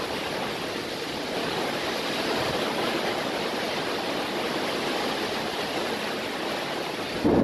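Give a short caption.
Heavy rain pouring steadily.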